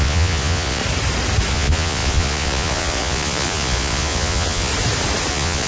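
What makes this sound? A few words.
noise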